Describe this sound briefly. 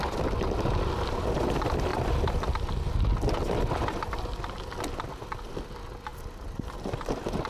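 Bicycle rolling over a loose gravel mountain track: tyres crunching on stones and the bike rattling and clattering over the rough ground in an irregular stream of knocks.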